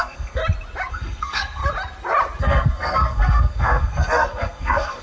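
A pack of hunting dogs barking and yelping, many short calls overlapping, over a low rumble.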